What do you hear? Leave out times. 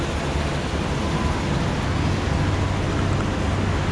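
Diesel multiple-unit commuter train heard from inside the passenger car: a steady low engine hum over running and rail noise.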